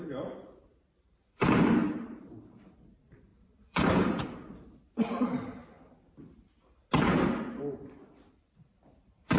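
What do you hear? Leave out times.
Cornhole bean bags landing one after another on a wooden cornhole board.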